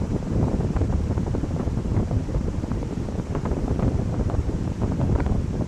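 Large waterfall, Kutralam's Main Falls, pouring heavily down a rock face. It makes a loud, steady rush of water, heaviest in the low end, with many small splashes running through it.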